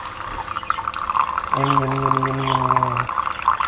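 Single-serve pod coffee brewer dispensing a thin stream of coffee into a nearly full mug, a steady splashing trickle of liquid. A steady low hum joins for about a second and a half in the middle.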